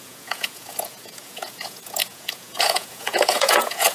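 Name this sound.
tarantula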